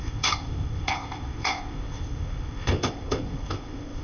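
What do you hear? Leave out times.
Irregular light clicks and clinks as hands pack banana-leaf-wrapped parcels into an aluminium pressure cooker, fingers and bangles knocking against the metal pot, some with a brief ring. A steady low hum lies underneath.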